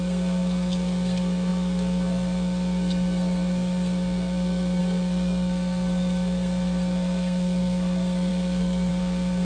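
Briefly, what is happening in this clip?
Steady electrical mains hum in the recording chain: a strong low buzzing tone with a ladder of higher tones, unchanging throughout, with a few faint ticks.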